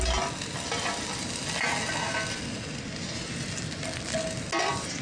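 Oil heating in a small pan on a gas canister camp stove, sizzling with a steady hiss, getting hot for searing a steak. A light knock about two seconds in and a louder knock near the end as the pan is handled.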